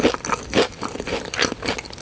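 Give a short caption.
Close-miked chewing of crispy fried chicken.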